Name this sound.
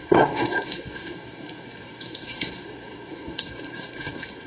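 aluminium foil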